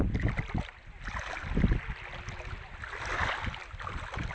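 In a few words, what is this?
wind and waves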